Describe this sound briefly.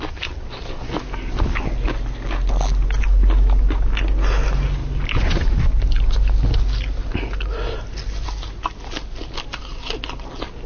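Close-miked eating by hand: steady chewing and biting with many short wet clicks and crunches as rice, fried fish and raw vegetables are chewed.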